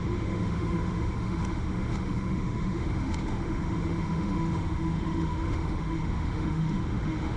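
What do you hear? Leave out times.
Steady, loud road and riding noise: passing car traffic and wind on a bicycle-mounted camera, with a constant hum underneath.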